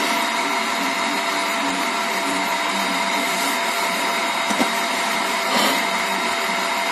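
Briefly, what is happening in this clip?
Extruder stepper motor of a homemade HyperCube CoreXY 3D printer running at a steady rate, feeding filament through the hot end to purge black plastic during a change to orange ABS. It gives a steady whine of several held tones.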